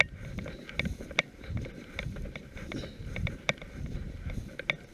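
Irregular sharp crackling clicks, about two a second, as of dry brush and grass being pushed through, over a low rumble of wind on the microphone.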